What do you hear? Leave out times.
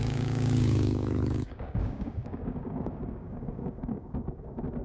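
Harley-Davidson Dyna's V-twin engine running under way, heavily buffeted by wind on the camera microphone.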